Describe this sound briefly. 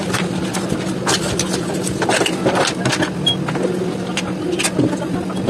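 Light clicks and taps of small objects (pens, earbuds, a tablet) being handled and set down on a desk, over a faint steady hum.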